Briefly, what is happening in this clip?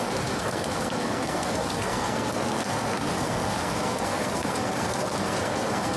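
Steady rainfall.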